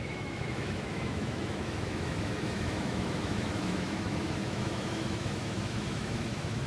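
Breaking ocean surf and whitewater, a steady wash, under a low gusty wind rumble on the microphone.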